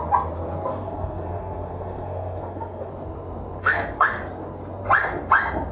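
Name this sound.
dog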